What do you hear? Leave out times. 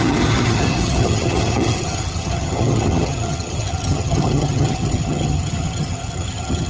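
Isumi Railway 300-series diesel railcar passing.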